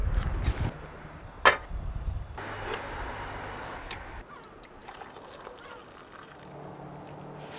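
Low wind rumble on the microphone at first, then a portable gas camping stove being worked: one sharp click about two seconds in, followed by a short spell of gas hissing.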